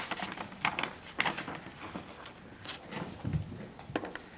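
Paper booklet handled close by and a page turned: a scatter of short, irregular crackles and taps.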